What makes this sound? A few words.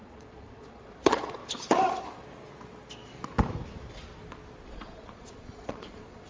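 tennis court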